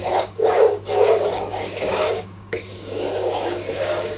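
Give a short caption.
Wooden spatula scraping and stirring semolina around a kadhai, in repeated strokes one after another, as the suji is roasted in desi ghee for halwa.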